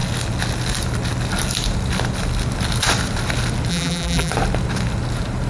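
Plastic bubble-wrap bag crinkling and rustling as it is handled and opened, with scattered small crackles; the sharpest comes near the middle. A faint steady low hum lies underneath.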